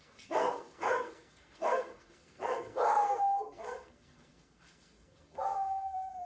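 A dog barking, about seven short barks in quick succession, then one long drawn-out cry about five seconds in that falls in pitch as it ends.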